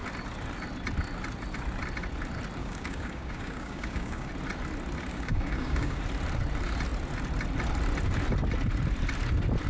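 ICE Adventure recumbent trike rolling along a tarmac path: a steady running and tyre noise with scattered small clicks and rattles. Low wind buffeting on the microphone grows stronger in the last few seconds.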